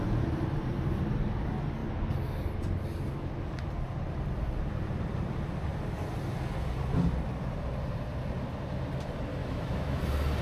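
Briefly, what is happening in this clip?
Heavy rotator tow truck's diesel engine running steadily with a low hum.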